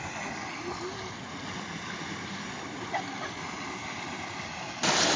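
Water from a tubewell pipe rushing steadily into a concrete tank, faint and distant at first. About five seconds in it cuts sharply to the loud, close gush of the outflow.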